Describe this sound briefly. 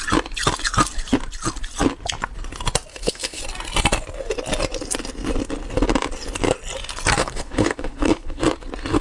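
Clear ice being bitten and chewed close to a clip-on microphone: a dense, continuous run of crisp crunches.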